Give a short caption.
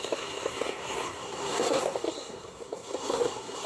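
WPL B24 GAZ 6x6 RC truck driving over rough ground, its drivetrain rattling loudly over the hum of its small electric motor.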